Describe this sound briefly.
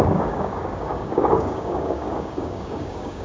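Thunder during a heavy thunderstorm.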